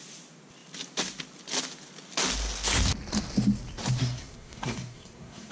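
Footsteps crunching through dry fallen leaves, a string of crackling steps that starts faint and becomes loud and close about two and a half seconds in, with a low rumble under the loudest steps.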